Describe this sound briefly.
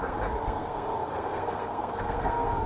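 Yamaha Fazer 250's single-cylinder engine running steadily while the motorcycle is ridden slowly, with wind rumbling on the microphone.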